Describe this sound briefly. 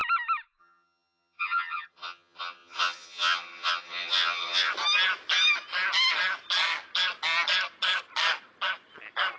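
Greylag geese honking.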